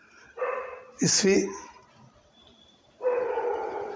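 Drawn-out animal calls in the background: a short one about half a second in, then a longer, steady one starting about three seconds in. A brief spoken syllable falls between them.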